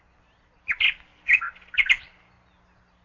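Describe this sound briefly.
A songbird singing.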